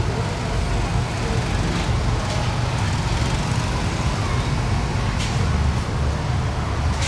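Steady low rumble of road traffic, with a few brief hissing sounds rising above it.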